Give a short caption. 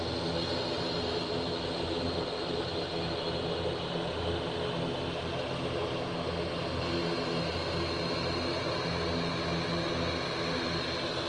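Twin-turboprop airliner's engines and propellers running as it moves along the runway.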